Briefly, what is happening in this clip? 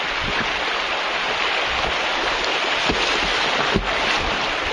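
River water rushing through a swift around a canoe, with wind buffeting the microphone.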